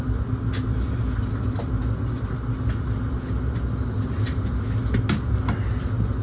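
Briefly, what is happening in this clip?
Scattered clicks and knocks.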